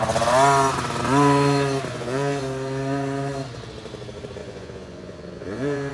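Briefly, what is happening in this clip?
KTM 50 SX two-stroke single-cylinder dirt bike engine revving, first in short blips of throttle.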